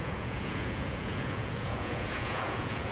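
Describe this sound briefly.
Twin-engine Airbus A330 airliner's jet engines at takeoff thrust during the takeoff roll, a loud steady roar.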